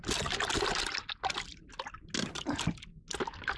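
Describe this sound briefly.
Water sloshing and splashing in short, irregular bursts, mixed with brief knocks and scrapes of handling.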